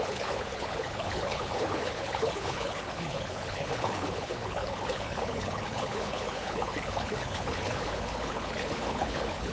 Listening by the edge of a stream that passes the abbey, campers chat and laugh on the other side by a small derelict barn and occasionally cross over a small pedestrian bridge to use the toilets and return to their tents erected in the abbey gardens. As is the custom in this part of Normandy the bells give a two tone, descending ring for every quarter-of-an-hour that passes. (Fostex FR2-LE and Rode NT4a Stereo Microphone).
Lonlay-l'Abbaye, France